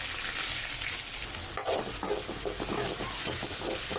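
Chopped onion and garlic sizzling in hot oil in a kadai, with a steady hiss. From about two seconds in, a metal spoon scrapes and stirs through them against the pan.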